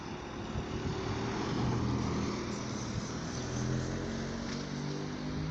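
A motor vehicle driving past, its noise swelling to a peak about one and a half seconds in, with its engine note then slowly falling as it moves away.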